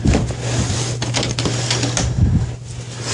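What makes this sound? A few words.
footsteps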